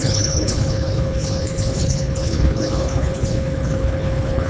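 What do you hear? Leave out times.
Many birds chirping and calling in quick, short notes over a low rumble of wind on the microphone, with a faint steady hum underneath.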